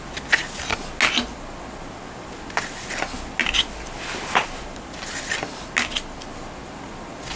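2023 Bowman paper baseball cards being flipped through one at a time, each card slid off the front of the stack and tucked behind, giving faint, irregularly spaced clicks and swishes of card against card.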